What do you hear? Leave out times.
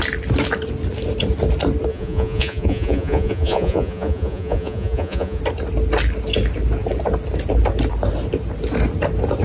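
Close-miked wet chewing and lip-smacking of a mouthful of rice and chicken curry eaten by hand, with many short, sharp, wet mouth clicks.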